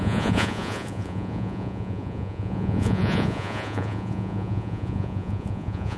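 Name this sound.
truck engine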